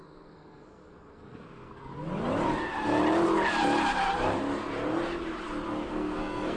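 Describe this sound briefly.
Dodge Challenger doing donuts.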